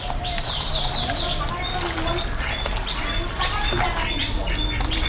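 Birds chirping in short, high notes repeated every half second or so, over the wet squelching of a hand kneading spiced meat and onions in a steel bowl.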